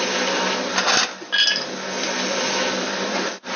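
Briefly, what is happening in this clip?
Steel bars and sheet steel clinking and clanking at irregular intervals as they are handled and set down, over a steady machine hum.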